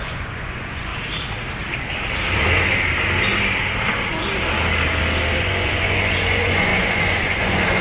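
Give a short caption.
Outdoor ambience of a rain-flooded street: a steady hiss with scattered light ticks and an occasional short chirp.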